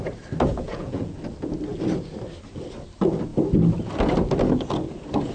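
Plastic air conditioner shroud being set and shifted on the rooftop Dometic Penguin 2 unit: irregular knocks, thuds and scraping of hollow plastic against the base as the holes are lined up, the loudest thumps about three to three and a half seconds in.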